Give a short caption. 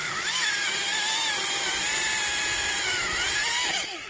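Husqvarna battery-powered top-handle chainsaw running and cutting ash logs: a high electric whine that sags in pitch as the chain bites into the wood, in three runs separated by two short pauses.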